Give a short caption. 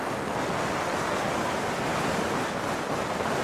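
Strings of firecrackers going off without a break, the bangs so close together that they merge into one steady, dense crackle.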